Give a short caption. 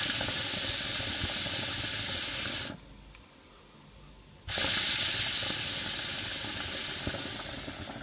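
Hookah being smoked in.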